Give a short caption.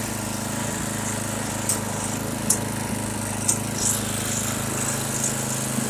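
Tecumseh Snow King single-cylinder engine on a Troy-Bilt snowblower running at a steady speed, with brief sharp clicks now and then.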